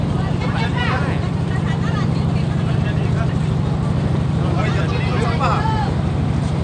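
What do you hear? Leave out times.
Boat engine idling steadily at the quayside, a constant low hum, with people talking over it.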